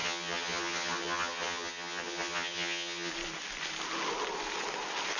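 Leaf litter and twigs crackling and rustling as the electric scooter is moved over rough forest ground, a steady mass of small crunches.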